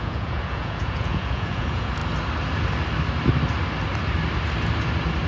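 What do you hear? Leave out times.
Diesel freight locomotives approaching from a distance: a low, steady engine rumble that grows gradually louder.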